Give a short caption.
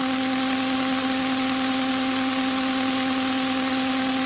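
Steady electrical hum with an even hiss on the light aircraft's intercom audio line, a few pure tones held unchanged.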